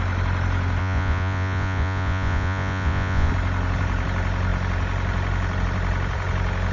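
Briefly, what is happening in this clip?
Wheeled skid steer loader's engine running steadily as the machine drives and works its loader arms. Its note shifts several times as the load changes.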